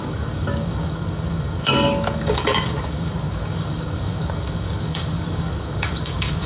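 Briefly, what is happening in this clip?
A wooden spoon knocking against the rim and sides of a large metal stockpot while stirring, giving four ringing clanks.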